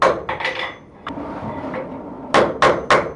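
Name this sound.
hammer and anvil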